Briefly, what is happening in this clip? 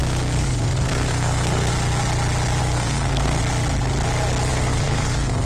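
Quad bike (ATV) engines idling close by, a loud, steady drone with little change in pitch.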